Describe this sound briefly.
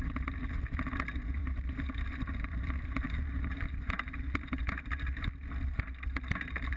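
Wind buffeting the microphone of a Liteville 301 mountain bike as it rides fast down a rocky dirt singletrail, with a steady low rumble, tyre noise and constant small rattles and knocks from the bike over the stones.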